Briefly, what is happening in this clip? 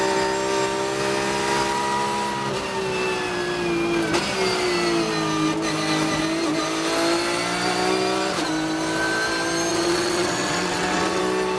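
Porsche 991.2 GT3 Cup race car's naturally aspirated flat-six at high revs, heard from inside the cockpit. Its pitch rises and falls with the throttle through the corners, with a few quick drops in revs that soon recover.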